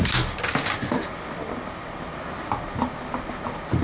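A few soft knocks and scrapes in the first second or so as hands handle a cardboard trading-card box, then a few faint ticks.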